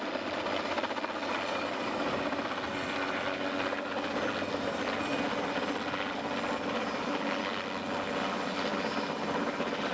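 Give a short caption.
Sikorsky S-58T helicopter in a hover during an external-load lift.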